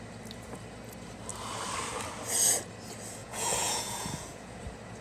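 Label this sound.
breathing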